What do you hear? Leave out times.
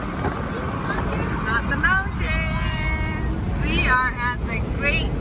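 Steady road and wind noise inside a moving car's cabin, with a voice heard over it at times.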